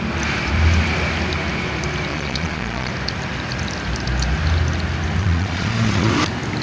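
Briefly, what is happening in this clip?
A cat lapping water with its tongue, a run of small soft clicks, over a steady low rumble.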